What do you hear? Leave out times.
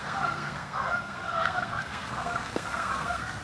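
A flock of geese honking repeatedly in flight, many short calls overlapping.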